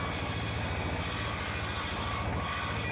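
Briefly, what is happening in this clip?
Table-mounted circular saw ripping waru wood into thin slats.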